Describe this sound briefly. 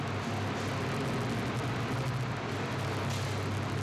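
A steady low hum with a hiss over it.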